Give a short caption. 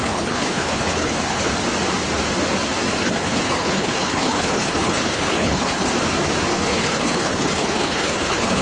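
A steady, even hiss with no distinct sounds standing out of it.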